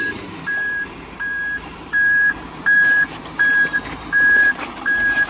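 Heavy-equipment reversing alarm beeping steadily, about four beeps every three seconds, getting louder about one and a half seconds in, over the low running of a diesel engine.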